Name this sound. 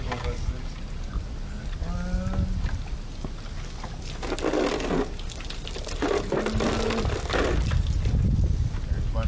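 pouring water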